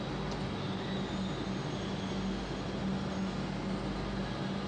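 Comeng electric multiple-unit train pulling slowly out along the platform: a steady low hum with a faint high whine above it.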